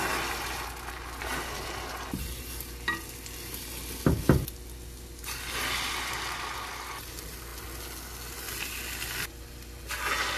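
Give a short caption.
Beaten egg sizzling in stretches in an oiled rectangular egg-roll pan, with a wooden spoon and ladle scraping and stirring.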